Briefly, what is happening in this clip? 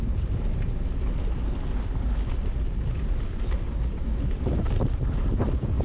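Wind buffeting the microphone, a loud, steady low-pitched blustering noise.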